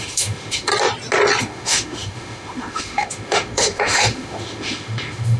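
Metal spoon and fork clinking and scraping on a ceramic plate while eating, in a string of sharp clicks: a cluster about a second in and another about three and a half seconds in.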